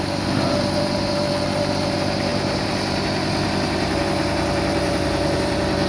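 Steady drone of a small engine running, with a steady higher hum joining about half a second in.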